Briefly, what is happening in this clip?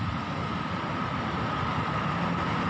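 Road traffic on a wide city street: cars and motorbikes pass, swelling and fading, with a steady high tone running through the noise.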